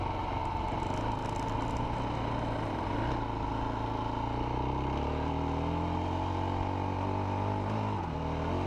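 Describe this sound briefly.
Enduro motorcycle engine running under way on a dirt trail.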